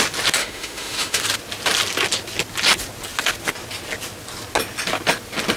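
Small plastic dog-care items being handled and sorted: rustling packaging and a series of light clicks and knocks as tubs and bottles are picked up and set into a wicker basket, the sharpest knock about two and a half seconds in.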